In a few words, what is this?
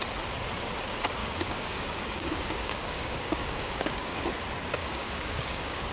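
puzzle pieces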